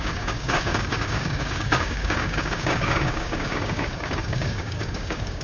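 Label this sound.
gurney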